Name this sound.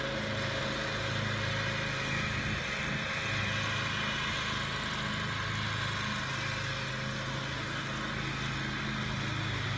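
riding mower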